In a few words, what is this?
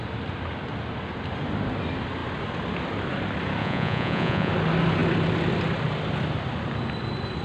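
traffic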